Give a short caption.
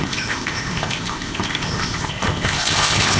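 Drip coffee maker brewing, water gurgling and dripping into the glass carafe.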